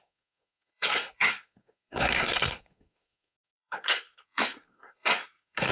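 A deck of tarot cards being shuffled and handled in a run of short bursts, about eight in all, with longer shuffles about one and a half seconds in and near the end.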